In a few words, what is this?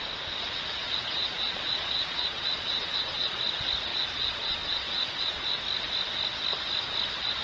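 insect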